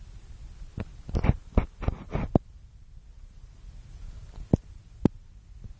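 Gamo CFX air rifle: a quick run of sharp clicks and knocks about a second in, then three single sharp clicks spread over the rest, over a steady low rumble.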